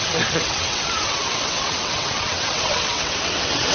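Steady rush of water pouring and splashing from a water-park play cascade, with faint voices in the background.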